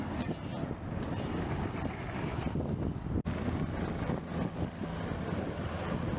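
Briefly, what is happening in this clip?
Helicopter lifting off from a rooftop helipad: steady, loud rotor and turbine noise with a constant low hum.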